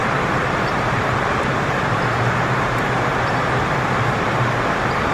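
Steady rushing background noise with a low hum underneath, even throughout with no distinct events.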